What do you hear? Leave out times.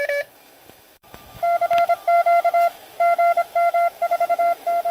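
Morse code (CW) tones keyed on and off through the QCX+ transceiver's small speaker, as strings of dits and dahs.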